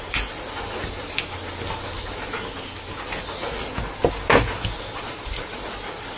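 Sharp clicks and knocks of hand tools (pliers and a screwdriver) against a chainsaw's plastic recoil starter housing and the bench: a click just after the start, a few small ticks, two louder knocks about four and a half seconds in, and one more click a second later.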